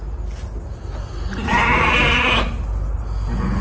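Billy goat bleating once, a quavering call about a second long.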